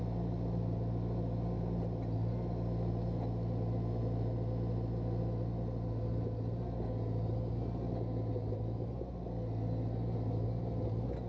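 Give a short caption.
Diesel engine of a small crawler dozer running steadily, heard from the operator's seat.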